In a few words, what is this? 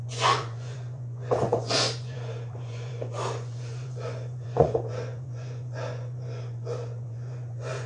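breathing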